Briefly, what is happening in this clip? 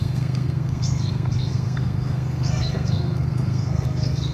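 Birds chirping in many short, repeated calls over a thin steady insect whine, with a steady low background rumble throughout.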